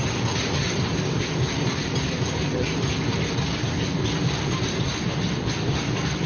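Freight train of open-top box wagons rolling past close by: a steady, loud rumble of steel wheels on the rails, with occasional clicks as the wheels cross rail joints.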